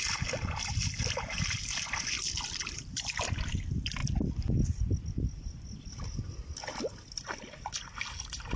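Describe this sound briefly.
Footsteps wading through shallow muddy water, with irregular sloshes and splashes.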